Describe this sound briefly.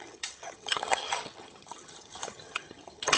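A whole roast duck being pulled apart by hand and fork on a wooden cutting board, the meat coming away from the bone: scattered clicks and crackles.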